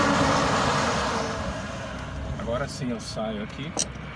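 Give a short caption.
Road and engine noise heard from inside a moving car: a steady low rumble.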